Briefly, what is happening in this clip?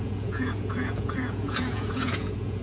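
A knife clicking and scraping against a glass baking dish while cutting burritos.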